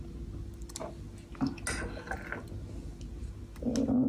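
A few faint, scattered clicks and light taps as chopped apple pieces are set down in a glass bowl, over a quiet room with a low steady hum. A voice starts near the end.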